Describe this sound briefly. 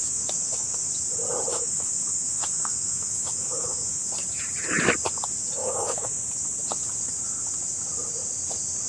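A steady high-pitched insect chorus.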